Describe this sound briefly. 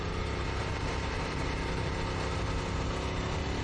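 Ducati Monster 1200 R's 1198 cc L-twin engine running at a low, steady cruise, heard from the rider's seat over a steady rushing noise.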